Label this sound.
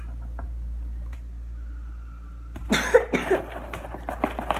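spoon tapping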